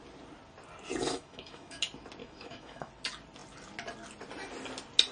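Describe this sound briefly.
Eating sounds up close: wet slurps and chewing of ramen noodles in broth.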